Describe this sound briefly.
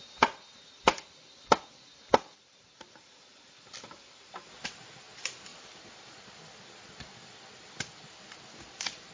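Chopping with a blade: scattered sharp knocks.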